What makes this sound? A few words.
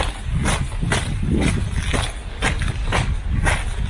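footsteps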